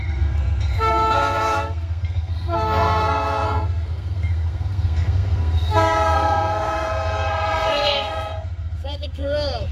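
BNSF freight diesel locomotive horn sounding two short blasts about two seconds apart, then a longer blast of over two seconds, over the steady low rumble of the passing locomotives and train.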